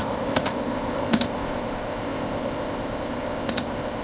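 Computer mouse button clicks: four short pairs of sharp clicks, three in the first second and a half and one near the end, over a faint steady hum.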